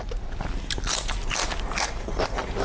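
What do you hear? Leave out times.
Close-miked eating sounds: wet chewing and lip smacking on mouthfuls of rice mixed with snail curry, eaten by hand, with many short sharp clicks and smacks.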